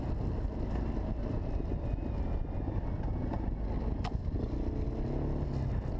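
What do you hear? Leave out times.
TGB 425 quad's single-cylinder four-stroke engine running under load.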